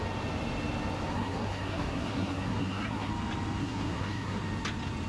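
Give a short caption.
Challenger MT775E tractor's engine running steadily under load as it pulls an Omni-Til cultivator through heavy soil, with wind on the microphone.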